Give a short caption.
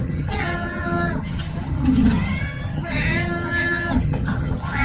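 Domestic cat meowing several times in short pitched calls, one of them sliding down in pitch.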